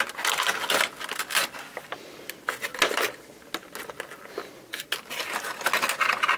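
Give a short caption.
Thin clear plastic blister packaging crackling and clicking as it is handled, in a few short bursts.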